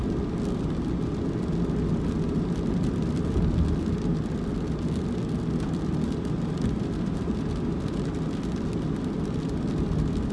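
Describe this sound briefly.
A car driving: a steady low rumble of engine and road noise.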